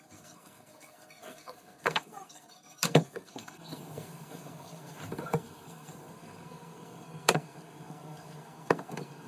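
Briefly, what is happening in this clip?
Kitchen utensils on a non-stick frying pan and bowl: sharp knocks and clinks several times.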